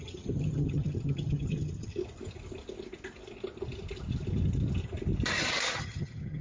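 Wind buffeting the microphone in uneven gusts, with a short loud hissing rush about five seconds in.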